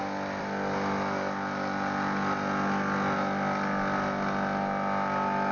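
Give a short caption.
Takyo TK1500 electric banana-stem shredder running with a steady motor hum while a banana stem is fed into its blades and shredded.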